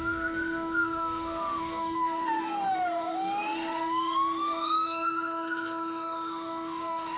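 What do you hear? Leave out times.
A siren wailing slowly.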